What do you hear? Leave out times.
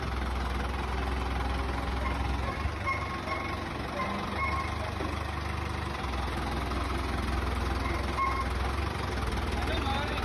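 New Holland 5630 tractor engine running steadily at low revs while it pulls a trolley loaded with grain sacks.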